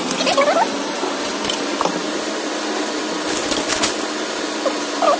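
Thin white plastic wardrobe panels being handled and laid out: scattered light knocks and clicks, strongest about four seconds in, with a few short squeaks of plastic rubbing on plastic.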